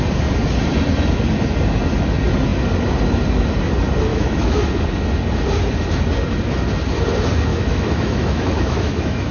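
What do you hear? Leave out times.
A train rolling past at steady speed, its wheels running on the rails, loud and unbroken throughout.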